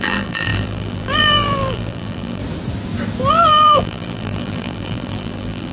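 Cat meowing: two very short calls in quick succession, then two longer meows about two seconds apart, the first falling in pitch and the second rising and then holding.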